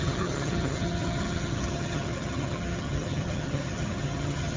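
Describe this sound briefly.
Kubota tractor's diesel engine running steadily under load as it drags a rotary tiller through wet paddy mud, a low throbbing rumble.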